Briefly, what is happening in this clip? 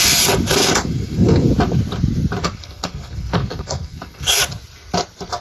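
Cordless drill driving screws through concealed-hinge mounting plates into plywood.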